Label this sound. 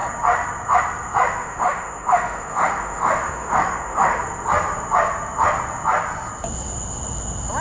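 dog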